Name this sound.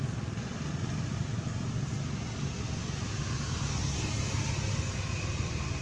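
ambient noise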